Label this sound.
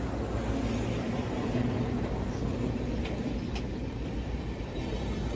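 diesel locomotive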